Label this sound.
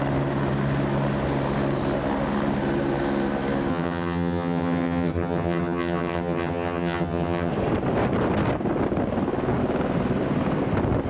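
airplane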